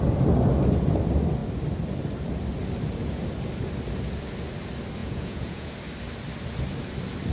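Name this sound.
thunderstorm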